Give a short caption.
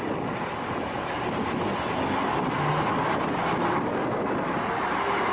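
Zillertalbahn diesel railcar running along the narrow-gauge track.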